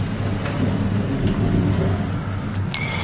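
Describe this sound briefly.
Mitsubishi Electric passenger elevator car travelling down, a steady low hum of the ride heard inside the car.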